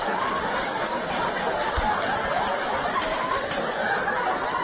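Live audience laughing steadily, a dense crowd laugh with no single voice standing out.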